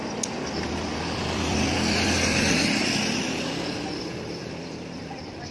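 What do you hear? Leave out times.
Cars passing on the road.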